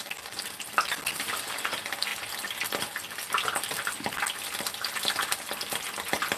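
Battered squid pieces deep-frying in hot oil in a pan: a steady sizzle with frequent crackles and pops of spitting oil.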